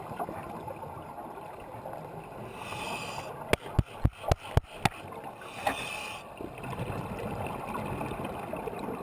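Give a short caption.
Underwater sound through a GoPro housing.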